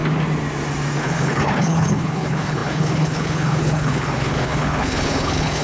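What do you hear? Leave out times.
Doosan Solar 130W-V wheeled excavator's diesel engine running under load while it digs and loads sand, its note dipping and rising with the work, with a few sharp knocks.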